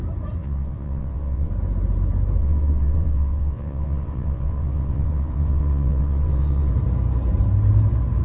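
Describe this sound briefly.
Truck running down the road, heard from inside the cab: a steady low rumble of engine and tyres.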